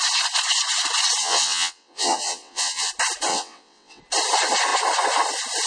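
Compressed-air blow gun hissing as it blasts brake dust out of a drum brake assembly and wheel hub. A long continuous blast stops about two seconds in, followed by a few short bursts, a brief pause, and another long blast that ends just before the close.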